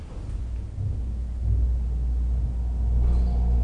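A Schindler 330A roped hydraulic elevator starting up: the pump motor sets in with a low hum that builds about a second in and then holds steady as the car begins to rise.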